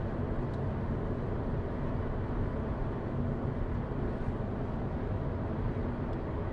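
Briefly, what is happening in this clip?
A car driving on suburban roads, with a steady low rumble of engine and tyre noise that does not change.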